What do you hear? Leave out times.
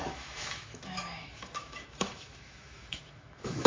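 New metal pots, pans and lids clanking and clinking as they are handled and set down on a stone countertop: a string of separate knocks.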